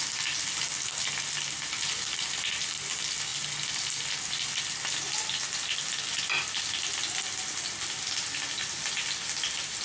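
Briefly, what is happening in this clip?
Chicken drumsticks frying in oil in a pan: a steady sizzle with many small crackles.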